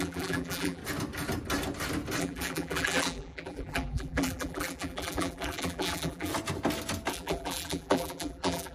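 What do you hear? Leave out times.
Hand ratchet wrench clicking fast and evenly as the front bumper's mounting bolts are tightened, in two long spells with a few separate knocks of tool and metal between them.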